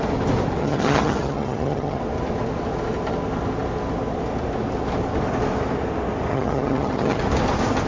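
City bus driving, heard from inside the cabin: steady engine and road rumble, with a brief rattle about half a second in.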